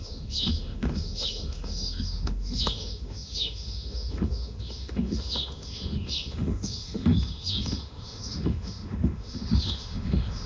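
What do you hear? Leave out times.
Birds chirping.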